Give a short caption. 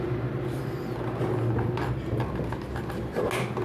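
An electric kettle's plastic body being handled, giving a series of separate sharp knocks and light clatter at irregular intervals.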